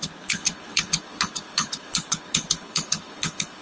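Tab key on a computer keyboard pressed over and over at a steady pace, about two presses a second, each press a quick double click of the key going down and coming back up. The presses are stepping the cursor through a web page's links and fields toward the username box.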